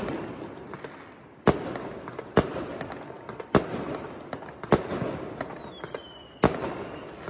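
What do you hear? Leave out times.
Many fireworks going off at once: a steady stream of sharp bangs from aerial shells and rockets bursting overhead and across the neighbourhood, over a constant background of more distant bangs and crackle. A few short falling whistles come through now and then.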